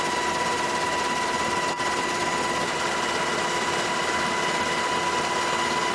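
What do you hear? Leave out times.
Steady engine drone of an aircraft with a high, even whine over it, heard from on board the aircraft.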